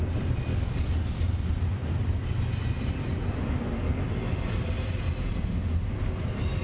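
Double-stack intermodal well cars of a long freight train rolling past close by, their steel wheels making a steady, loud rumble on the rails.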